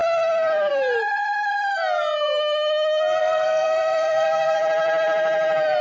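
Long, loud horn-like blown notes, two or three overlapping one another, each held steady and then bending down in pitch as it dies away.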